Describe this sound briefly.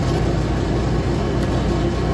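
Steady mechanical hum and air noise of background machinery, with a few faint light clicks early on as a paring knife trims the ribs from a red bell pepper.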